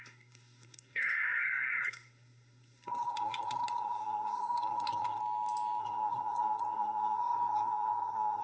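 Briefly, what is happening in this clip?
Emergency Alert System alert opening: three short warbling SAME header data bursts, a brief two-tone beep, three more data bursts.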